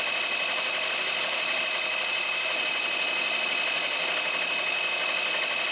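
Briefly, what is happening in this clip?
Milwaukee Ice Hardened and Lenox hole saws cutting through metal plate in drill presses: a steady high-pitched squeal over machine noise.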